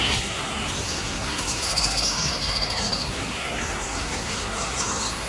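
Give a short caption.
Birds calling over a steady hiss of rain.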